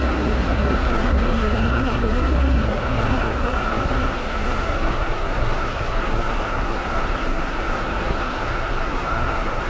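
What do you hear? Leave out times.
Berlin U-Bahn Type G train running, heard from inside the carriage.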